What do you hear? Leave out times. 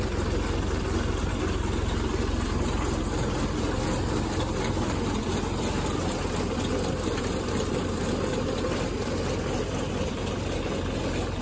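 DF-404 tractor's diesel engine idling steadily.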